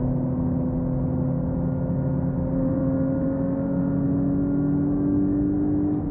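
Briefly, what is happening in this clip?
Porsche 911 GT3's naturally aspirated flat-six engine driven hard on track, heard from inside the cabin.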